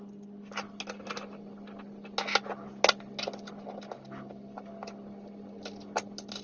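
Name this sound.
scope mount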